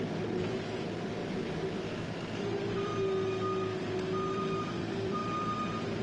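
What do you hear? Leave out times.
Skid steer loader running steadily, heard from inside its cab.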